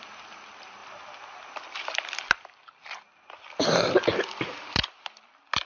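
Bead-studded foam slime squeezed by hand, giving faint hiss and a few sharp crackling clicks. A cough about three and a half seconds in is the loudest sound.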